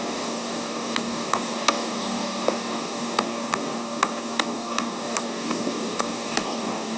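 A long-handled chopping tool striking roots and dirt beneath a tree stump, about a dozen sharp chops at an uneven pace of roughly two a second, over a steady low hum.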